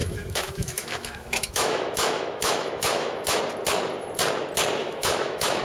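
Handgun firing a string of about ten shots, evenly spaced at roughly two a second, starting about one and a half seconds in. A few fainter sharp cracks come before the string.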